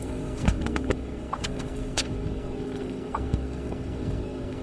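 Liquid splashing and dripping in a bucket while a motorcycle brake pad is washed by hand, with scattered small clicks and knocks of the pad and metal parts, over a steady low hum.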